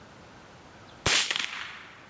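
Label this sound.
gunshot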